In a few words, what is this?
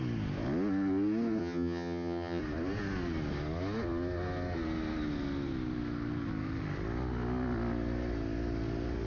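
dirt bike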